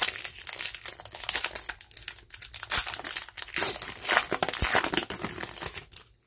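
Foil wrapper of a Pokémon trading-card booster pack being torn open and crinkled by hand, in irregular crackling bursts as the cards are pulled out; it stops shortly before the end.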